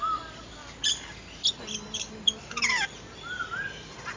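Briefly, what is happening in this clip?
Lories and lorikeets calling: sharp squawks and short chirps mixed with whistled notes that rise and fall, several birds at once.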